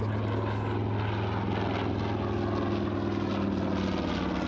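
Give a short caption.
North American B-25 Mitchell's twin Wright R-2600 radial engines droning steadily as it passes on a bombing run with its bomb bay open.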